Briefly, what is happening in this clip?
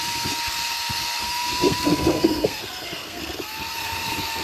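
Power drill spinning a SootEater rotary chimney-sweep rod down the flue.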